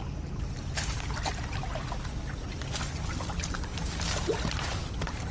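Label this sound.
plastic package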